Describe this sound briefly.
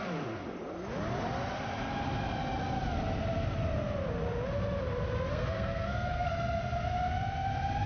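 Brushless motors and propellers of a 5-inch freestyle FPV quadcopter on a 6S battery whining as it flies, the pitch rising and falling with the throttle.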